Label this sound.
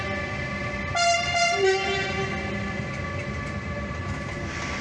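train horn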